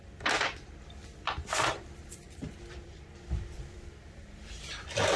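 Brief crinkles and rustles of a plastic laminate sheet being handled, a few short ones early on and a longer rustle near the end.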